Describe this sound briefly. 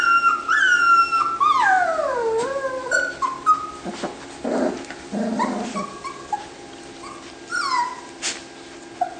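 German shorthaired pointer puppies whining and yipping, in quick runs of short high squeals with a few longer whines that slide down in pitch.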